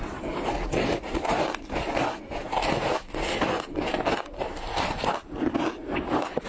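Shaved ice dusted with matcha powder being bitten and chewed: a dense, steady run of crunching and crackling.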